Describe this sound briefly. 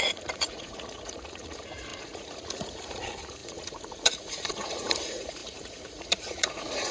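Chicken bubbling in liquid in a large aluminium pot.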